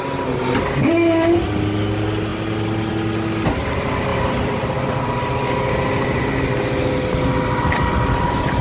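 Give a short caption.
Wrecker's engine running with the PTO engaged, its hydraulic pump droning under load as the wheel-lift is lowered with the control levers.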